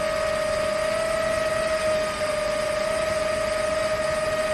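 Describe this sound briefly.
Rekon 5 six-cell long-range FPV quadcopter's motors and propellers whining steadily in cruise, heard from the camera mounted on board, with wind rush.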